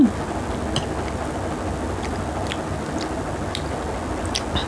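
Close-up eating sounds: a short closed-mouth "mm" hum right at the start, then a few faint, sharp mouth clicks while chewing spoonfuls of chana dal gravy.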